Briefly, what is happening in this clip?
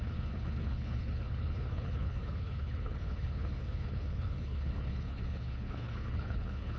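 Bagger motorcycle cruising at a steady speed: a steady low engine drone mixed with rushing wind and road noise.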